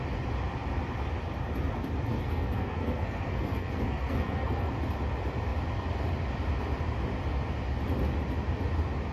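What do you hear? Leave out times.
Seibu 2000 series electric train running steadily along straight track, a continuous low rumble of wheels on rail heard from inside the front cab.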